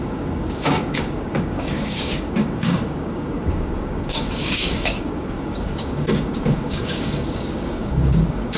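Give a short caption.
Scattered light clicks, knocks and rustles of small objects handled by hand, including a steel tape measure being pulled out and stretched across a TV screen.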